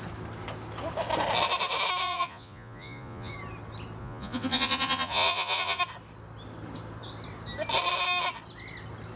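Goats bleating: three loud, quavering bleats, each lasting about a second, starting roughly one and a half, four and a half and seven and a half seconds in.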